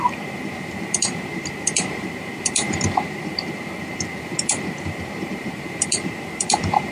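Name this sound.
computer mouse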